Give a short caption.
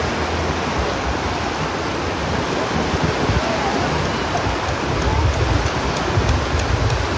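Steady beach ambience: an even wash of gentle surf and breeze.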